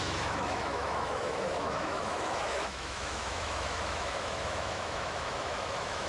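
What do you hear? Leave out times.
Garden hose with a spray nozzle filling a plastic kiddie pool.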